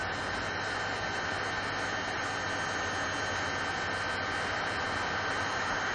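Electric heat gun running, blowing hot air onto wiring: a steady airy hiss with a high fan whine, which cuts off abruptly near the end.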